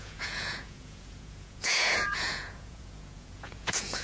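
A woman's audible, upset breathing, with one sharp loud breath about two seconds in. A mobile phone's two-tone keypad beeps sound at the start and once more just after the sharp breath, and a sharp click comes near the end.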